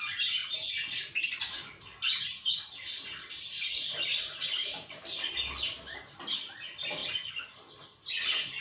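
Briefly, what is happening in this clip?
Several caged budgerigars chattering and warbling without pause, a dense run of quick, high, overlapping chirps.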